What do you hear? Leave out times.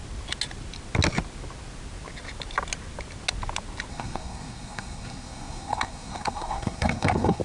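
Scattered sharp clicks and knocks over a steady hiss.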